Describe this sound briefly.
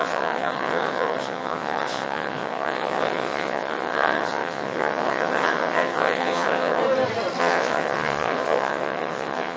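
Crowd chatter in a busy covered market: many people talking at once in a steady, unbroken babble of overlapping voices.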